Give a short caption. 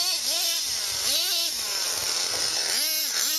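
Radio-controlled monster truck's motor revving in repeated short bursts, its pitch rising and falling with each burst, over a steady hiss.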